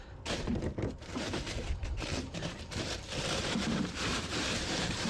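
Crushed ice crunching and shifting, with its plastic bag crinkling, as hands pack it over fish in a boat's fish box. A couple of sharp knocks come about half a second and a second in, and the crunching grows denser and louder from about three seconds.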